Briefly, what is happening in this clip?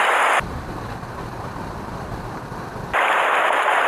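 Sea water washing over shore rocks, a steady hiss.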